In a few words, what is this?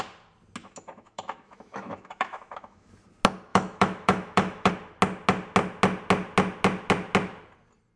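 grout saw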